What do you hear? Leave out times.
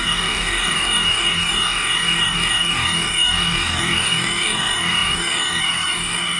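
An Align T-Rex RC helicopter heard from on board in flight: a loud, steady high whine from the motor and gears over the buzz of the rotors. The pitch shifts slightly a couple of times.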